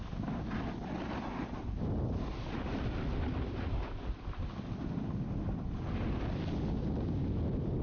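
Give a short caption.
Wind rushing over a camera's microphone while riding down a groomed ski trail, with the hiss of edges scraping the snow swelling and fading with each turn.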